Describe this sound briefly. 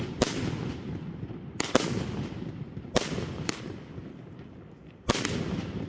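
An 88-shot Folkor "Lucks Out" consumer firework cake firing.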